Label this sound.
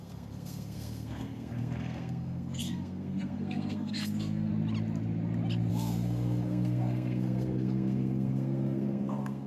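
vehicle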